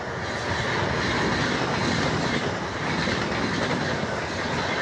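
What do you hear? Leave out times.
Passenger train coaches rushing past close by, the wheels clattering rhythmically over the rail joints.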